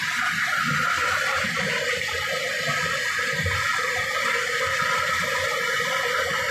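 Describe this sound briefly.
Creamy garlic sauce simmering and bubbling in a frying pan while a spoon stirs it, with irregular small pops and gurgles over a steady hiss.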